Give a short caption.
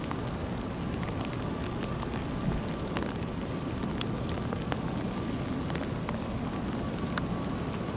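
ATR turboprop airliner on approach, heard at a distance: a steady engine drone with a faint high steady whine, under a constant hiss of wind, with scattered sharp ticks.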